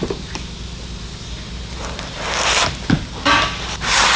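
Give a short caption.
Steel seat hardware of a 1968 Dodge Charger bucket seat being worked by hand.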